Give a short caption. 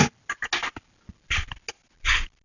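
A plastic water jug knocks and bumps a few times as it is handled over the counter.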